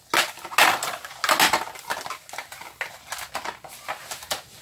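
Clear hard-plastic toy race-track tubes being pushed together and handled: a few sharp scraping, crunching strokes in the first two seconds, then lighter plastic clicks and ticks.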